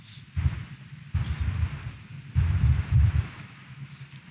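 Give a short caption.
Low, muffled thuds and rumbling in three short clusters.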